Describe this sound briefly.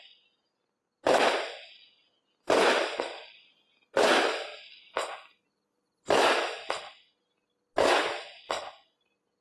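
A "V" 200-gram repeater firework cake firing its shots one after another.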